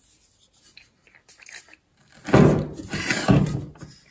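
Handling noise: a sharp knock about two and a half seconds in, followed by a second of crunching, rustling noise with another knock in the middle of it.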